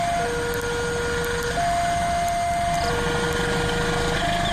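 Level-crossing warning alarm sounding two alternating tones, a lower and a higher one, switching about every 1.3 seconds. Under it, the low rumble of a CC 203 diesel-electric locomotive hauling a ballast train grows louder toward the end as it approaches.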